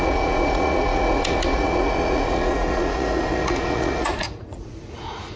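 Small 12-volt water pump in a filter box running with a steady hum and a few light clicks; about three and a half seconds in there is a sharp click and the hum stops.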